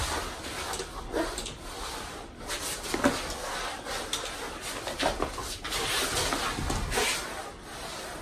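Mop head swished and scrubbed fast across a concrete floor, with irregular scuffs and light knocks as a golden retriever snaps at and grabs the mop.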